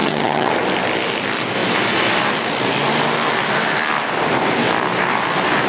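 Several small pit bike engines running hard together in a race, a loud, steady, dense buzz.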